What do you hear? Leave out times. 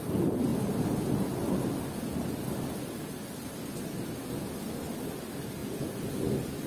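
Steady rain falling on forest foliage with rolling thunder.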